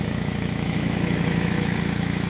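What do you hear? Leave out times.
Pressure washer's engine running steadily under load, with the hiss of water jets from an 18-inch RIDGID surface cleaner spraying across concrete.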